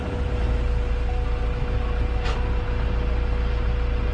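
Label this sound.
car engine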